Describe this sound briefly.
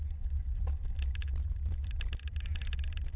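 Steady low rumble of wind and trail vibration on a mountain-biking camera's microphone while riding through snow, with on-and-off patches of higher-pitched noise from the bike rolling over the trail.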